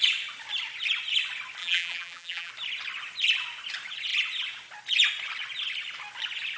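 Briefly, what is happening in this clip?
A flock of budgerigars chattering and warbling without a break, many birds overlapping, with frequent sharp high chirps standing out above the chatter.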